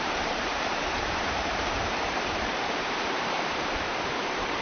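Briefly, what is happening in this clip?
Shallow river rushing over stones and small rapids, a steady noise of running water.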